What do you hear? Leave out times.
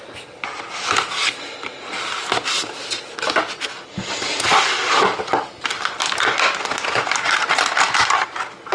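Hands opening a cardboard trading-card box.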